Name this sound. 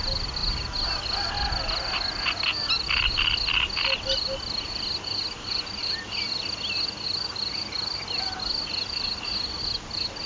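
insects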